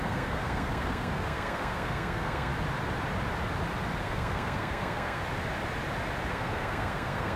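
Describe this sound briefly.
Steady rush of air over the tail-mounted camera of a radio-controlled electric airplane in flight, an even noise with no distinct motor whine.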